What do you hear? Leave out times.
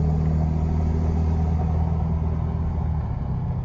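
Car driving, heard from inside the cabin: a steady low rumble of road and engine noise.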